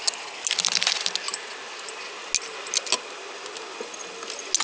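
Small metal parts clicking and clattering by hand as a fuel line and its clips are fitted: a quick run of light clicks in the first second and a half, then single sharp clicks about two and a half seconds in and near the end.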